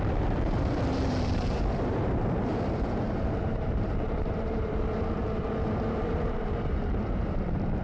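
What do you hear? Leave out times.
Motorcycle engine heard from on board at track speed over heavy wind rush.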